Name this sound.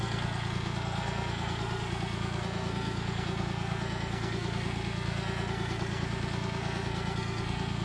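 circular saw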